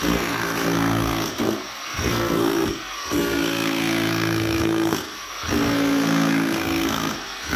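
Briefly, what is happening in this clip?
Harbor Freight SDS rotary hammer with a wide flat chisel bit, hammering and chipping through a concrete shower base.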